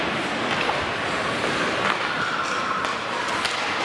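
Ice hockey game noise in an indoor rink: a steady hiss of skates on the ice, with a few sharp clacks of sticks and puck.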